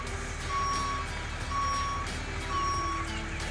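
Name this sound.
reversing alarm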